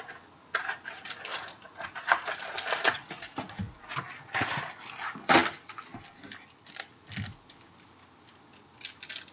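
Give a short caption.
A pack of 2015 Crown Royal football trading cards being opened and handled: irregular rustling, clicks and the slide of cards against each other.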